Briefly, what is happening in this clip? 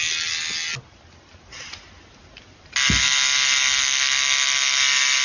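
Small electric pet hair trimmer buzzing steadily as it clips a cat's fur.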